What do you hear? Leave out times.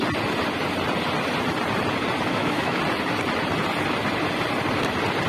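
Express passenger train running along the track: the steady noise of wheels on the rails, with wind rushing past the open window.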